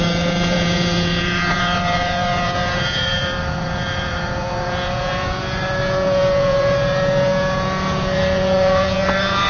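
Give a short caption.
Super Tigre 90 two-stroke glow engine of an RC model plane running at full throttle on the takeoff run.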